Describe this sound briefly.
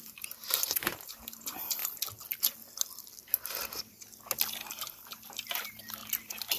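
Close-up eating sounds: chewing, biting and lip smacks as people eat boiled chicken and rice, with many small scattered clicks.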